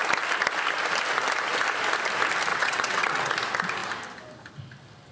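Audience applauding, a dense, steady clatter of many hands clapping that dies away about three and a half seconds in.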